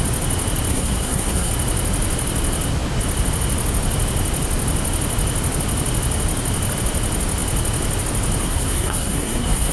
Pasamos un fin de semana super bonito de retiro. De noche, con mi hermana como asistenta de sonido... nos sentamos en un buda de piedra a oscuras a grabar los sonidos nocturnos de la finca rodeada de pinares y bosque... grillitos en un lugar mágico lleno de buena energía.
Ávila, Castilla y León, España, 11 July 2021